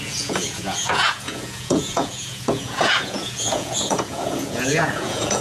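Small metal dome cups being slid and shuffled over a wooden tabletop, with irregular clinks and knocks as they are moved and set down, the cups being mixed up so that a macaw can pick the one hiding the item.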